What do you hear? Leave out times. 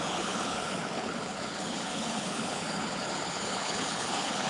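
Steam-hauled train, the Royal Scot class 4-6-0 steam locomotive 46115 and its Mk1 coaches, running into a station.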